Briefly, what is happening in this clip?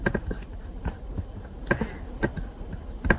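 Irregular clicking of a computer mouse and keyboard during desktop work, about a dozen separate short clicks, some in quick pairs.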